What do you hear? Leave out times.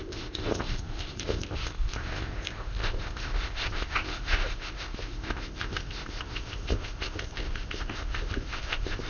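A wire head massager and fingertips rubbing and scratching through a mannequin's wig hair close to the microphone: many small crackles.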